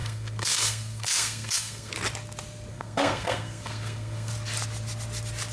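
A few short, loud hissing spritzes in the first three and a half seconds, then a fast, dense sizzling crackle as a TIG Brush electrolytic cleaning wand works on a metal exhaust tip, over a steady low hum.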